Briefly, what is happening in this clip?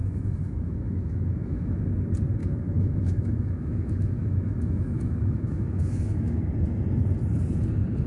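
Car driving at a steady pace: an even, low rumble of road and engine noise heard from inside the cabin.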